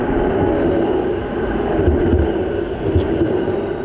Sound effects > Vehicles
Tram approaching the recording device. Recorded during the winter in an urban environment. Recorded at Tampere, Hervanta. The recording was done using the Rode VideoMic.